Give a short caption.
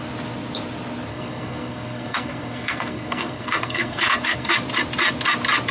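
Metal battery contact clip being scrubbed with a small abrasive tool to clean it so solder will take.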